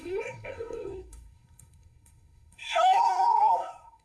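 A woman's wordless vocal reactions: a short rising-and-falling "ooh" in the first second, then, after a quiet gap, a loud, high, drawn-out squeal near the end.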